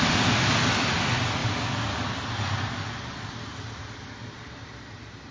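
Specialty Equipment car wash dryer blowers running with a loud, steady rush of air, fading away steadily from about one and a half seconds in.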